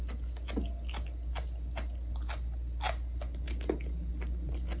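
A person chewing a mouthful of cooked asparagus: a run of faint, irregular crunchy clicks, a few a second, over a low steady hum.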